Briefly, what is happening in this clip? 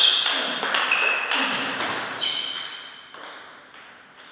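Table tennis ball clicking back and forth off the rubber-faced paddles and the table in two rapid rallies, each hit ringing briefly in the hall.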